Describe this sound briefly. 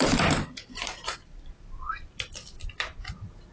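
Small plastic clicks and taps as a Samsung Galaxy A51's back cover is handled and pressed on around its edges.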